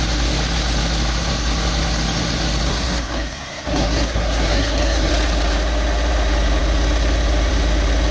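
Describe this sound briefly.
Milling machine running, an end mill cutting a metal block under coolant, with a loud steady low hum.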